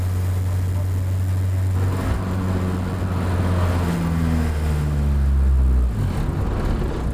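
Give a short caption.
1992 Honda Accord (CB7) engine fitted with individual throttle bodies, heard from inside the cabin while driving.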